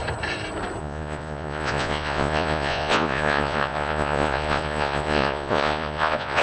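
A car running off a snowy road into deep roadside snow: a steady rumble of engine and tyres, with snow and brush knocking and crunching against the body from about one and a half seconds in. A loud crunch comes near the end.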